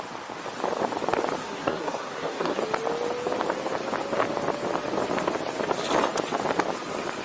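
Wind buffeting the microphone, with a dense crackle and many sharp clicks. A faint whine rises slowly in pitch through the middle.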